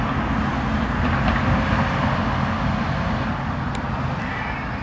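Steady wash of road traffic noise from passing cars, swelling slightly near the middle.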